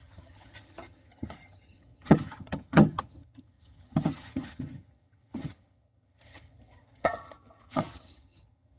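Irregular thumps and rustling from handling the camera and stepping through brush, with a brief squeak about 7 seconds in. The pump is not yet running.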